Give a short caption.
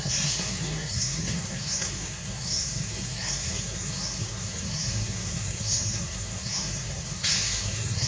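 An insect calling in the background.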